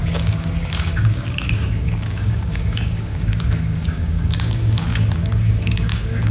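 A baby macaque chewing crisp banana chips: irregular small crunches and clicks over a low steady hum.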